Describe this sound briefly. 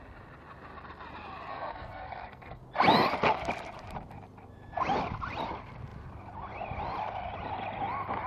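Electric RC truggy's brushless motor (Castle 3800 on a 2S LiPo) whining, rising and falling in pitch as the throttle comes on and off.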